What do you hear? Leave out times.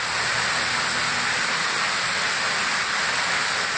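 Steady rushing of a rocky mountain stream as it cascades over boulders, white water running without a break.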